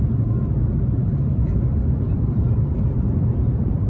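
An airliner's jet engines at takeoff thrust during the initial climb, a loud, steady, low roar heard from inside the cabin.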